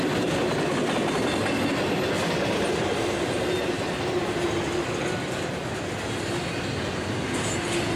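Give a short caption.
Double-stack intermodal freight cars rolling past at speed: a steady, loud rumble of steel wheels on rail.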